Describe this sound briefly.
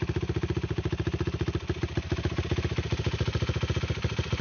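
Yamaha YFZ450 sport quad's single-cylinder four-stroke engine idling steadily.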